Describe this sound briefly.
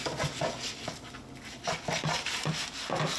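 Fillet knife working a bluefish on a plastic cutting board.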